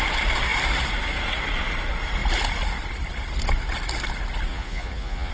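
Sea water rushing and splashing in the churn left by a whale surfacing beside a kayak, with wind rumbling on the microphone.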